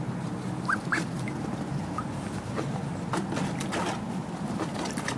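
A seven-week-old duck gives a few faint, short rising peeps about half a second in, then a run of soft clicks as its bill nibbles at a person's fingers.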